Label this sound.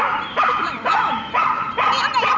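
dog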